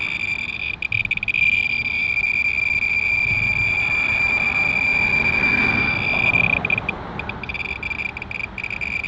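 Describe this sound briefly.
Thermo RadEye B20 survey meter clicking so fast that the counts merge into a steady high buzzing chirp, the sign of a high count rate from the uranium-oxide glaze on the ceramic tiles it is held against.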